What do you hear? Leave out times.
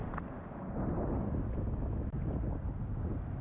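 Wind buffeting the microphone in a steady low rumble, over surf and shallow water washing across a rocky beach.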